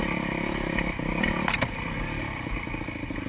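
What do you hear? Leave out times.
Dirt bike engine running on a rough forest trail, its note swelling and easing with the throttle, with the bike rattling over the bumps. A few sharp knocks stand out.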